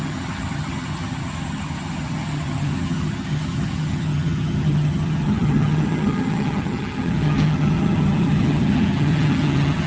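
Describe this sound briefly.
Semi-truck's diesel engine running with a steady drone.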